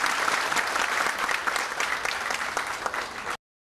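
Audience applauding, many hands clapping together and thinning slightly, until the sound cuts off abruptly about three and a half seconds in.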